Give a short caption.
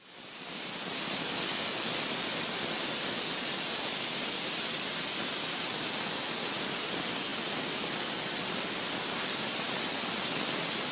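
Abrasive blasting.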